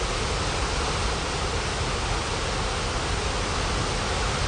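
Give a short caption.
Water spilling over a low dam's weir and churning on the rocks below: a steady, unbroken rush of falling water.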